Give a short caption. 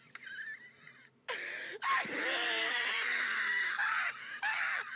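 A man's stifled laughter.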